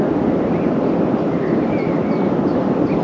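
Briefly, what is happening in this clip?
Steady low outdoor background rumble beside a lake, with a few faint, short bird chirps scattered through it.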